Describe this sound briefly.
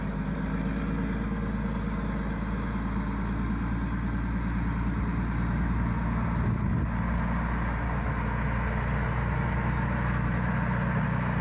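Detroit Diesel Series 60 12.7-litre six-cylinder turbo diesel of a Terex TA40 articulated haul truck running steadily.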